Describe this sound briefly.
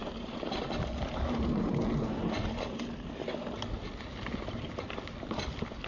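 Mountain bike ridden fast over a dirt singletrack: a continuous rumble of tyres on dirt, with the bike rattling and many sharp knocks as it goes over bumps and roots.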